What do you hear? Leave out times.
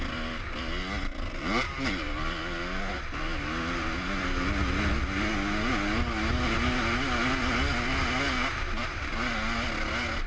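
Off-road motorcycle engine revving under load over rough ground.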